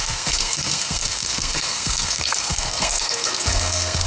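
Plant-based meatballs frying in hot oil in an enamelled cast-iron Dutch oven: a steady sizzle full of small crackling pops, while tongs shift the meatballs about in the pot.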